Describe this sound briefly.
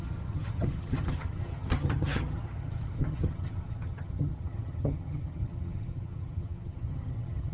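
Scraping strokes and light taps of a pen drawing on a board, over a steady low rumble of room noise.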